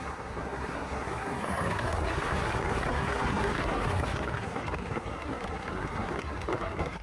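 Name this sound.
truck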